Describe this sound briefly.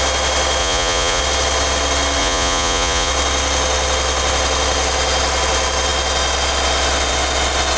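Gardner 6LXB six-cylinder diesel engine of a Dennis Dominator bus running steadily at idle, with a high steady whine over it.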